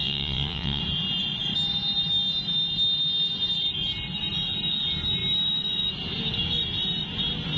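Many motorcycle engines running at low speed in slow, crowded traffic, a steady low rumble. Over it is a continuous high-pitched buzzing tone.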